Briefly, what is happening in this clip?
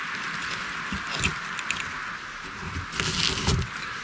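Close handling noise of hands moving around the microphone.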